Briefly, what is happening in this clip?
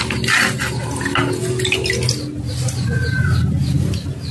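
A knife striking a cutting block as a pompano is cut.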